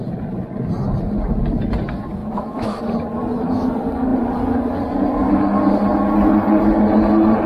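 Vamoose Mammoth dual-hub-motor fat-tire e-bike under way on pavement: a steady hum from its motors and tyres that grows stronger and louder over the second half, over a low rumble of wind on the microphone.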